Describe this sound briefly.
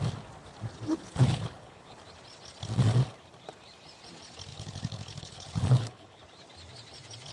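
A kolecer, a wind-driven propeller with a blade about 4 m across on a tall pole, spinning in the wind: each sweep of the blade gives a deep whooshing boom.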